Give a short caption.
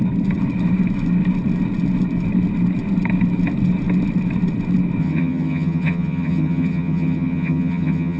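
Steady rumble and rattle of a wheeled dryland dog rig rolling fast over wet beach sand, picked up through the rig-mounted camera.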